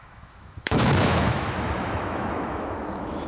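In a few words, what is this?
exploding target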